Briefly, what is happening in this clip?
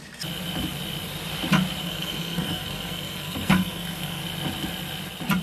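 FDM 3D printer running.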